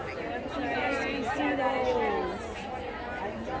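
Indistinct voices talking, with background chatter.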